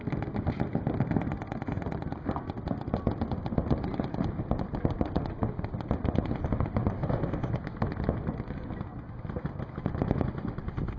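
Several paintball markers firing at once: a continuous, rapid stream of shots, many a second, throughout.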